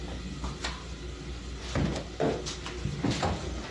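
A few light knocks and clicks of kitchen pots and utensils being handled, spread over a low steady background.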